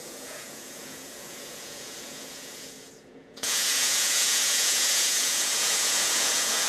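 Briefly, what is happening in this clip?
Plasma cutter's compressed air rushing through the torch.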